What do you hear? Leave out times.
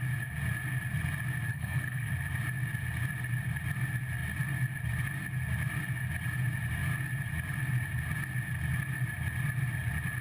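Supercharged drag-race engine of a Chevy LUV pickup running steadily at low speed, a loud, even rumble heard from inside the cab.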